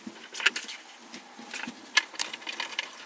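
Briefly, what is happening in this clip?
Small hard parts of a model train set being handled: irregular sharp clicks and light rattles.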